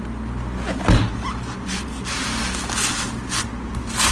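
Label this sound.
slime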